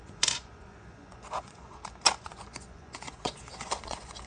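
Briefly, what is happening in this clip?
Fingers handling and opening a small cardboard box.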